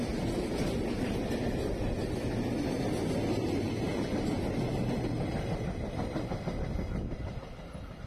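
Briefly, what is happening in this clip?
A freight train's container wagons rolling past on the rails, a loud steady noise of wheels on track.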